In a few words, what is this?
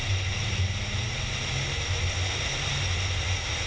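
car engine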